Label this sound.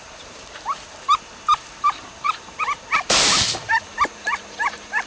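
shotgun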